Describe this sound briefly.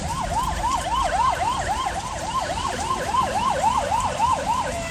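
Fire department sirens.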